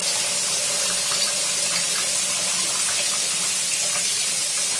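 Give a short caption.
Kitchen faucet running into a glass electric kettle as it fills, a steady splashing stream of water.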